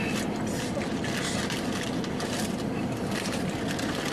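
Irregular crackling and rustling, many small crackles, over a steady hiss inside a car.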